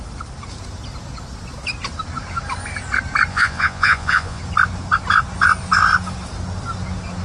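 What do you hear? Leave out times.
Young chickens calling and clucking.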